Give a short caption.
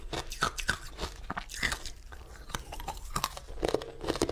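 Close-miked crunching and chewing of powdery ice coated in matcha powder: a dense, continuous run of crisp crunches from mouthful after mouthful.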